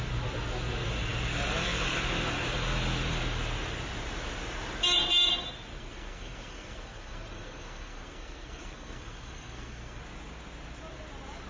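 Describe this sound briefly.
A motor vehicle rumbles past close by.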